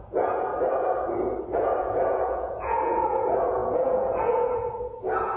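Shelter dogs in their kennels barking almost without pause, the calls running together in long stretches with only brief breaks.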